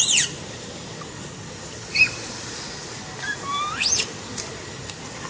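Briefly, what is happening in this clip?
Infant long-tailed macaque giving short, high-pitched calls to its mother: a few rising squeals.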